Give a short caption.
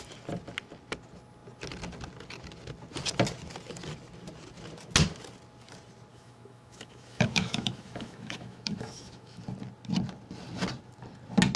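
Scattered clicks, taps and light rattles of a plastic mini blind tilter and its metal tilt rod being handled, slid and fitted into the headrail.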